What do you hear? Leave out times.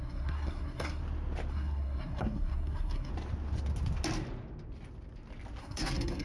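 Sheet-metal enclosure door of a Sullair TSR-20 air compressor being handled: several sharp metallic knocks and clanks.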